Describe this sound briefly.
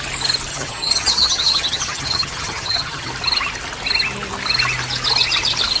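Water trickling and pouring into a koi pond.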